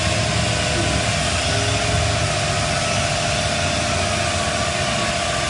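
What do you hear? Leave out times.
Oxy-acetylene cutting torch flame hissing steadily.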